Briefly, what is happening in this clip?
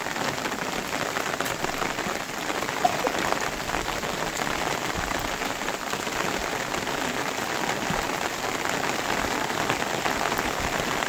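Steady rain falling on an umbrella's fabric canopy, a dense hiss of fine drop hits, with a couple of louder single drop taps.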